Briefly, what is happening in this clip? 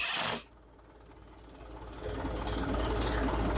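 Metal tools and engine parts clinking and knocking during engine assembly, with a cordless power tool running in stretches.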